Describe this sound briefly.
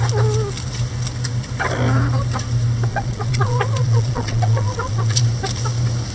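A flock of backyard hens clucking, many short calls overlapping.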